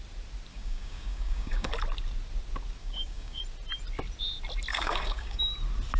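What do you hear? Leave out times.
Water splashing and sloshing beside a kayak as a largemouth bass is lowered in by hand and released.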